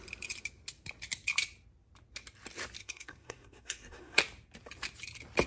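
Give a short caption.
A package of new tappets (cam followers) being opened by hand: an irregular run of sharp clicks and short scrapes of packaging.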